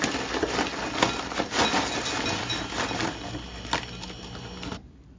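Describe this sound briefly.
Popcorn being poured from a bag into a glass bowl.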